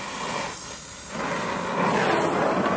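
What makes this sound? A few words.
angle grinder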